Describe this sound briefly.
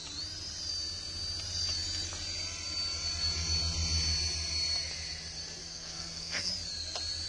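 HX708 toy RC helicopter hovering.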